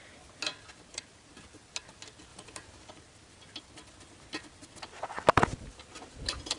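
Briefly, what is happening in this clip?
Scattered small clicks and taps of hand work on a car's front hub assembly as the ABS sensor wire bracket is fitted into place.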